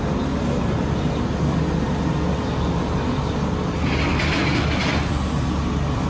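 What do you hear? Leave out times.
Steady low rumble of a running vehicle engine.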